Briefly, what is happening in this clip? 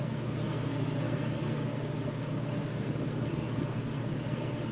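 Vehicle engine running steadily at low trail-crawling speed, heard from inside the cab as a steady low drone.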